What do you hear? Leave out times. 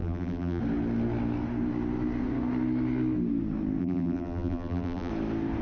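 Wind rushing over a bicycle-mounted action camera's microphone.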